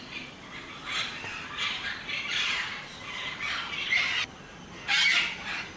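A bird gives a run of harsh, rough squawks for about four seconds, then one louder squawk about four and a half seconds in.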